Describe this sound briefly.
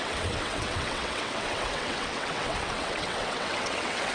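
Steady rushing, water-like noise.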